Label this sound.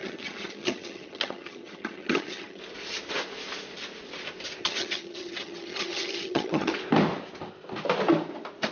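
knocking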